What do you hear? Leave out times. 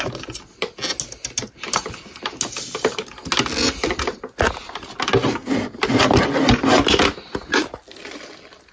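Hard plastic casing of a 1990 Numatic Turbovac TVS2 upright vacuum cleaner being handled and its bag compartment opened and closed: irregular clicks, knocks and rattles in two long runs with a short pause between. The motor is not running.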